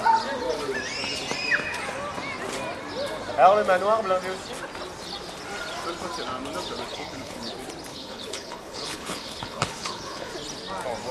Square Montholon, Rue de Montholon, Paris, France - Paris un 8 mai, une ville sans voiture
H4n + AKG C214